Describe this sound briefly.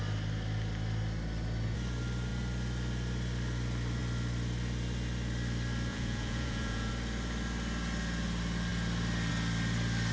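Kubota BX compact tractor's diesel engine running steadily under heavy load while towing a larger tractor up a loose gravel slope. With suitcase weights on the front, the front end stays down and the tires pull without spinning.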